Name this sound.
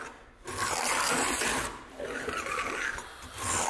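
hand plane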